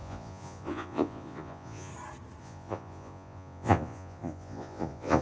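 Removable tonneau (cargo) cover of a 2015 Lexus NX being unhooked, folded and stowed under the cargo floor panel: a string of plastic clicks, knocks and rubbing, the loudest knock near the end.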